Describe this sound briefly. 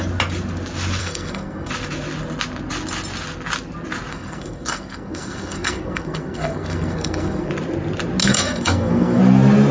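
Dry, uncooked instant ramen noodles crackling and rustling as hands press a chicken tender into them.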